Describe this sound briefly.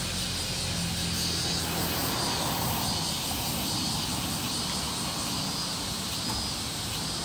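Cicadas calling.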